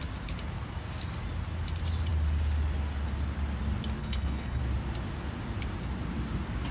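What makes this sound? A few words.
metal parts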